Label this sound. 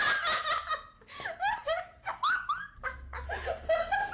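women laughing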